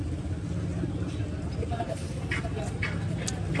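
Steady low rumble of traffic on a busy city street, with faint voices of passers-by.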